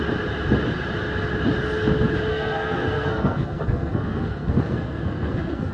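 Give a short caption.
Ohmi Railway 220-series electric car running at speed, heard from inside: its nose-suspended (tsurikake) traction motors hum at a steady pitch over the rumble and clatter of the wheels on the rails.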